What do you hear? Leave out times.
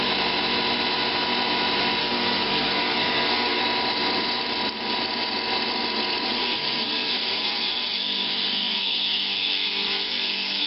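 Wood lathe running steadily with a motor hum and whine as a hand-held turning tool cuts a spinning mahogany plug blank down to its final diameter. Several stretches of hissier cutting noise come and go as the tool is worked along the wood.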